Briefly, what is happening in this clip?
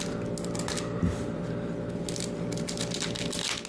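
A trading-card pack wrapper being handled and torn open by hand.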